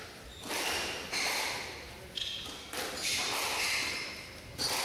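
A squash rally: the hard rubber ball cracks off rackets and the walls, with a hard hit every second or two that rings in the hall. Short high squeaks from court shoes on the wooden floor come between the hits.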